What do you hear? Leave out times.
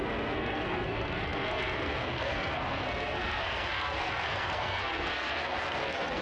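Jet noise from a Mitsubishi F-2 fighter's single F110 turbofan engine in flight, a loud steady roar that holds throughout.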